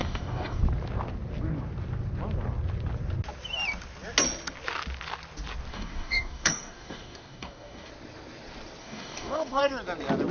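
Low rumble of wind and footsteps on the microphone, then a few sharp metallic clicks, two with a brief high ring, as the latches of an enclosed cargo trailer's rear ramp door are undone.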